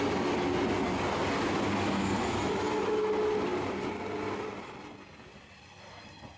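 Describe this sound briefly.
JR 185 series electric train passing close by, its wheels rumbling and clattering on the rails.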